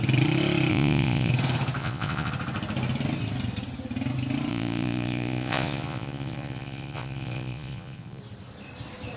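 Small Honda motorcycle's engine running as it rides off, its pitch rising and falling with the throttle and the sound fading as it gets farther away.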